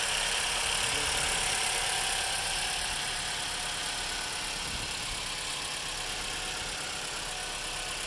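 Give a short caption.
Toyota Camry 2.5-litre four-cylinder engine idling steadily under the open hood.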